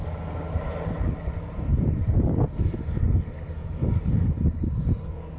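Helicopter circling overhead, a steady low drone of its rotors and engines. Wind buffets the microphone in gusts between about one and a half and four and a half seconds in.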